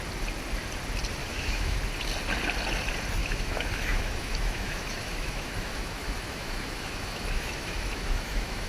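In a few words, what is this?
kayak paddle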